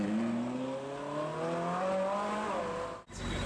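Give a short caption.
Supercar engines, among them a Lamborghini Aventador's V12 and a Ferrari 458 Italia's V8, revving and accelerating away in several short clips cut together.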